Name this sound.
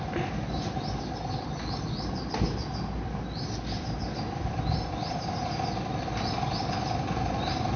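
bird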